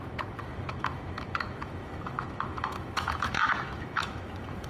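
Small irregular clicks and scrapes of a small screwdriver working the screw terminals of a robot's motor controller, as the power wires are loosened and pulled free. A cluster of louder clicks comes about three and a half seconds in.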